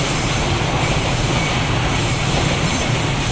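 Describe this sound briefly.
Freight train rolling past, its wagons' wheels running steadily on the rails with a deep rumble.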